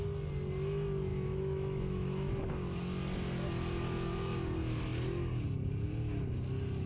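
Off-road vehicle's engine running hard as it drives across a sand dune, its pitch holding steady and then wavering up and down in the last couple of seconds.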